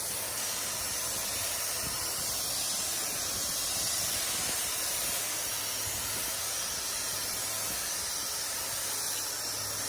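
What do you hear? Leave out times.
Pressure washer wand spraying a steady hissing stream of water against a house wall while rinsing it, with a steady low hum underneath.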